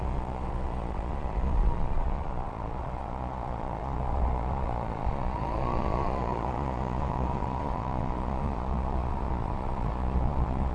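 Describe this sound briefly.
The camera-carrying vehicle rolling slowly through a parking lot.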